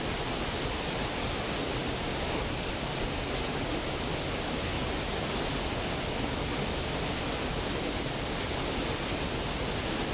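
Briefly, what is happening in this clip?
Small stream cascading over rocks into a pool: a steady, unbroken rush of running water.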